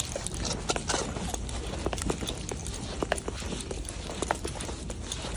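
Footsteps on a hard tile floor: a walking dog's claws clicking alongside a person's shoe steps, many irregular sharp clicks over a steady low background hum.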